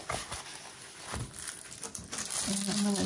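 Plastic film crinkling and crackling as a rolled diamond painting canvas is handled and unrolled.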